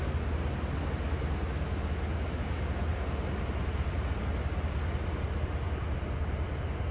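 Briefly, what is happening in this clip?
Motor cargo ship's engine running steadily in a lock chamber: a constant low drone under an even rushing noise.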